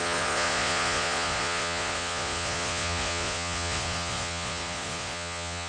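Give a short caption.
Hot oil sizzling as basmati rice is poured into a steel pot of frying onions and spices.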